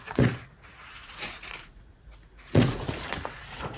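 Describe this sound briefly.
Paper rustling with light clicks and knocks as photo album pages and loose photographs are handled.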